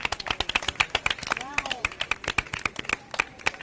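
Applause after a sung performance: a few people clapping, the claps dense but separately audible.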